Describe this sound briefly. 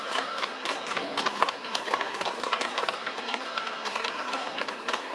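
City street ambience with a carriage horse's hooves clip-clopping, many sharp clicks over a steady street hiss.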